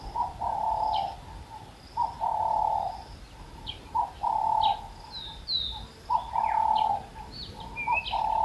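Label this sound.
dove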